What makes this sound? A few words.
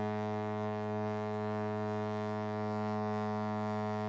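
ship horn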